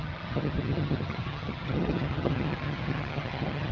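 Wind buffeting the microphone, a fluctuating low rumble over steady outdoor background noise.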